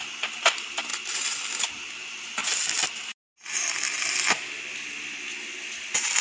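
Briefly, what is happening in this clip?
Stick (arc) welding of steel slats onto a cot frame.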